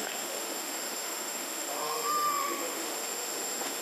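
A steady, faint insect chorus with a constant high whine, typical of forest insects such as cicadas or crickets. A short, wavering pitched call rises over it about two seconds in.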